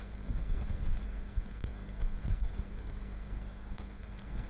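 Bubble wrap squeezed by hand close to a microphone: three sharp bubble pops, one just after the start, one a little under two seconds in and one about four seconds in, with soft plastic crinkling between them.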